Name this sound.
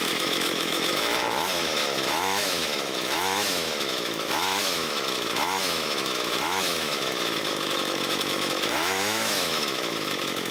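string trimmer engine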